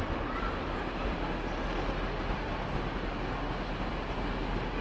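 Steady, echoing din of a busy railway station hall: indistinct crowd noise and hall rumble, with no single sound standing out.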